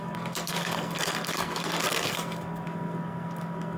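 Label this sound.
snack bag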